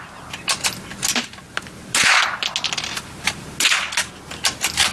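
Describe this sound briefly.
.22 rimfire rifles firing single shots in a long irregular string, two shooters taking turns.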